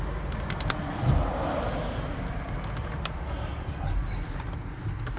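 A few sharp plastic clicks and taps as the Nissan Navara D40's steering-wheel airbag cover is pressed and worked by hand, the cover sitting out of square, over a steady low rumble. A bird gives one short falling chirp about three and a half seconds in.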